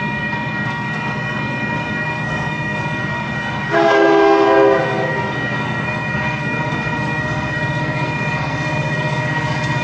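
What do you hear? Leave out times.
Union Pacific diesel locomotive horn sounding the grade-crossing signal, long, long, short, long, over the steady ringing of the crossing signal bell.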